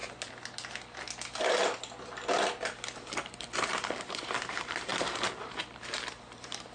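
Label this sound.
plastic bag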